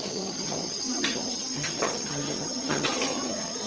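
A steady high-pitched whine over faint room noise, with a few soft clicks.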